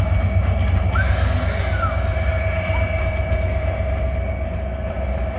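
Diesel locomotive of a departing passenger train running steadily, heard from aboard: a deep, evenly pulsing engine rumble with a steady whine over it. The locomotive is an EMD GT26 HCW-2A.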